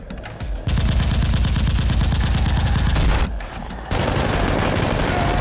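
Rapid automatic gunfire, many shots a second in long bursts, starting about a second in, breaking off briefly after about three and a half seconds and then resuming.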